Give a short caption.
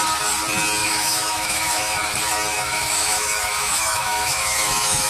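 Philips BodyGroom 7000 body groomer running with its foil shaver head worked over chest hair: a steady electric motor hum with a buzzy hiss of cutting on top.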